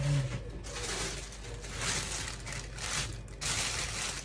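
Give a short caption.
Thin clear plastic food bag crinkling and rustling in short, irregular bursts as it is handled.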